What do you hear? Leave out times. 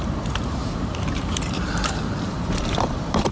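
Wind rumbling steadily on a body-worn camera's microphone.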